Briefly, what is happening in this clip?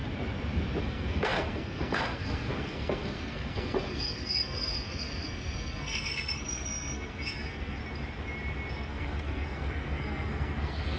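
Class 37 diesel locomotive's English Electric V12 engine rumbling as the slow test train rolls by, growing louder as the locomotive draws near.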